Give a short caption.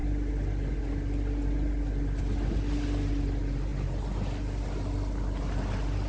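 Motorboat engine running steadily while the boat is under way.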